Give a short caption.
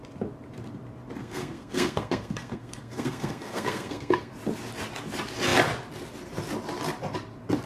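Cardboard shipping box being handled and cut open with a utility knife: irregular rustling, scraping and knocking of the flaps and the boxed unit inside.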